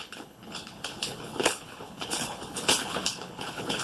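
Packaging being handled by hand: irregular crinkling and rustling with scattered sharp clicks, several a second.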